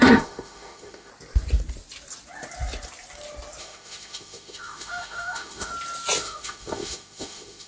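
Rooster crowing faintly, one long held call about five seconds in, with shorter fowl calls a couple of seconds earlier. A loud, sharp knock right at the start, and a few soft thumps.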